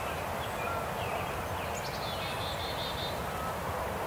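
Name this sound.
songbird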